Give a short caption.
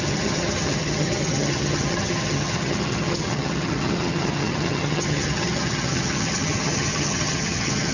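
Diesel engine of a CC 203 diesel-electric locomotive running loud and steady under load as it pulls a passenger train away from the platform.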